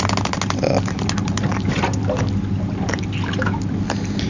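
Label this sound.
fish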